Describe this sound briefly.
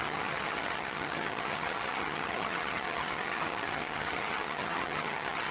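Steady rushing background noise, even throughout, with a faint low hum underneath.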